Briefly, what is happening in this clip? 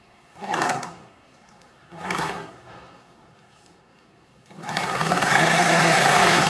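Table-mounted bag closer machine stitching bags.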